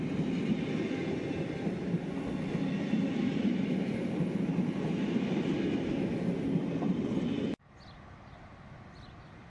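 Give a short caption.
Trains passing through a station.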